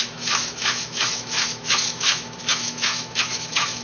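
Hand-held pepper mill grinding black peppercorns: a steady run of short scratchy grinding strokes, about three a second.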